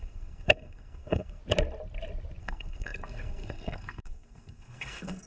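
Muffled water sloshing and gurgling heard through a camera held underwater as a hand releases a chain pickerel, with a few sharp knocks about a half and one and a half seconds in.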